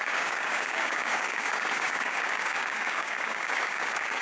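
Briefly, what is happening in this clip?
Crowd of spectators applauding.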